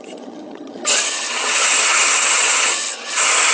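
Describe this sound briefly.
Vacuum motor running with its hose held down in the engine bay.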